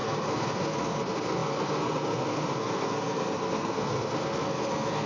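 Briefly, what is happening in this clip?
Gas clothes dryer's drive motor and drum running with the front panel off, a steady mechanical rumble with a faint hum, while the glow-bar igniter heats before the gas lights.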